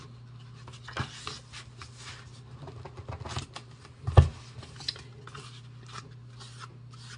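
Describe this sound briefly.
Paper handling: a block of glue-padded paper notepads being pulled and torn apart by hand. It gives scattered short crackles and taps.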